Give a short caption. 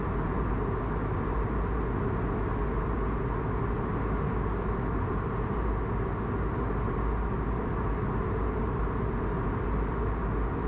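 Steady cabin noise inside an Airbus A220-300 in flight: the drone of its Pratt & Whitney PW1500G geared turbofans mixed with the rush of air along the fuselage, unchanging throughout.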